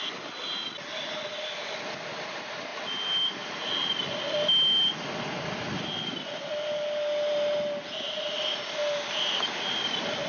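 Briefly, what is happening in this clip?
Toy RC excavator's electric motors whining in short on-off runs as the arm digs and swings, over a steady rushing noise.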